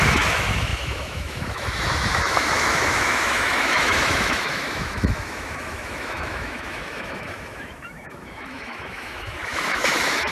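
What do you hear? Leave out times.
Small sea waves on a sandy beach, each ripple washing in with a hiss and fading as it draws back, swelling and receding several times.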